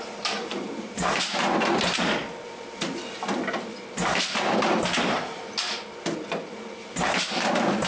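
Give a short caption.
PLUG 1800 stretcher-bar frame assembly machine running automatic cycles.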